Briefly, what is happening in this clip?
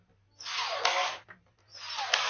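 Cordless drill boring holes into plywood in repeated runs.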